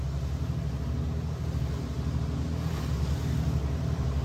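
Motor boat's engine running steadily with a low drone, over a hiss of water along the hull.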